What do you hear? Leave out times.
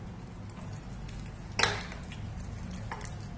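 Steel spoon stirring thick semolina batter in a glass bowl, clinking against the glass a few times.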